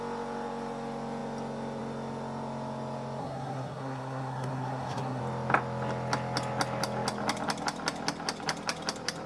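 A steady mechanical hum. About five and a half seconds in come a sharp click and then quick, even clicking, about five clicks a second, while the hum fades.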